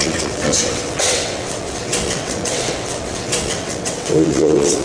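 Handling noise at close range: rustling and small clicks as hands and clothing move, with one sharper click a little under a second in, under a brief spoken exchange.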